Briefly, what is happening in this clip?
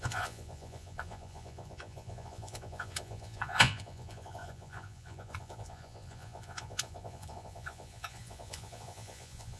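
Wood burning in a boiler firebox, crackling with scattered pops and a few sharp snaps over a steady low rumble.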